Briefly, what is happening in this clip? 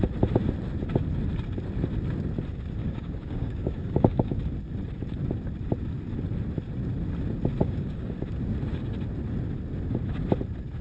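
Wind buffeting the microphone of a bike-mounted action camera, over a steady rumble of tyres rolling on a loose gravel and stone track. Sharp knocks and rattles come now and then as the bike hits stones.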